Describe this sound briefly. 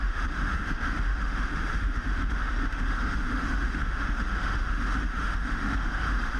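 Steady rushing noise of riding a bicycle: wind on the microphone and road noise, unbroken and even throughout.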